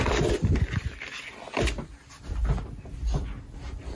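Soft handling noises from unboxing: a few light knocks and rustles as the packaging and device are moved about, with one knock near the start, one a little under two seconds in and one near the end.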